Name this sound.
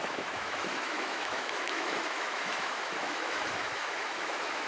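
river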